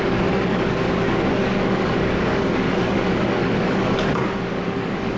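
Steady fan hum with a faint low tone, with a single sharp click a little after three and a half seconds in.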